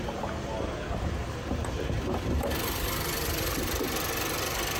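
Car hood being unlatched and raised: a few clicks and a sharp clack about two and a half seconds in, and a lighter knock near four seconds, over a steady low hum.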